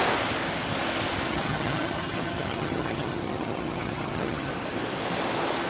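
Small waves breaking and washing on a sandy beach, a steady surf noise, with wind buffeting the microphone.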